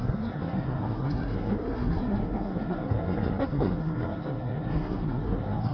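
Kintetsu express train running along the track, heard from inside the front car behind the driver's cab: a steady running rumble of wheels on rails.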